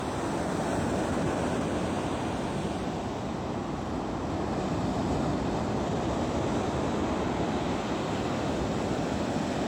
Soundscapes > Nature
The Sea on a Winter Night
Recorded on the 22nd November 2025 at Bowleaze Cove in Weymouth, Dorset. Captured with a Google Pixel phone.